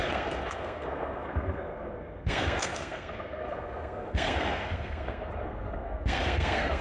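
About six rifle shots fired slowly, one at a time and in quick pairs, each followed by a long echoing tail.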